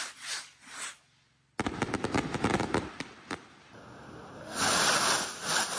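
Festival skyrockets launched from ground tubes: a loud rushing whoosh as they go up, then a rapid run of sharp bangs and crackles as they burst overhead, and another launch whoosh near the end.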